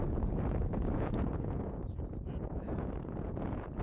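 Strong wind buffeting the camera microphone, a loud low rumble that eases a little about halfway through.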